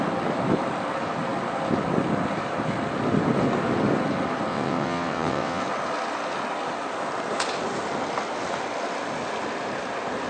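Steady outdoor background noise with wind buffeting the microphone, swelling and easing in the first half. One short sharp click about three quarters of the way through.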